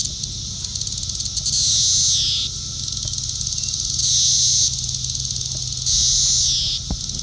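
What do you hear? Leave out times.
Magicicada cassini periodical cicadas buzzing: a steady high-pitched chorus.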